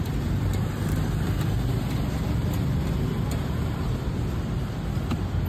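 Steady low rumble of outdoor background noise, with a few faint clicks of metal tongs turning pork skewers on a charcoal grill.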